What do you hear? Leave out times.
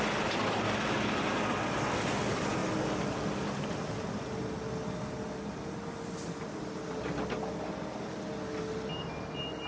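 The heavy diesel engines of a wheeled excavator and a tipper truck run steadily as the excavator loads sand into the trailer.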